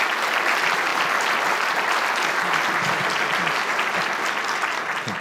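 Audience applauding, with the clapping dying away near the end.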